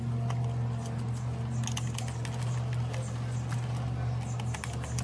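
Small screwdriver turning screws out of a singing fish's plastic gearbox housing: scattered light clicks and ticks, over a steady low hum.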